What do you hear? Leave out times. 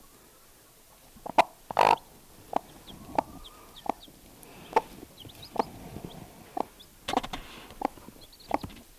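Broody Icelandic hen clucking steadily to her chicks.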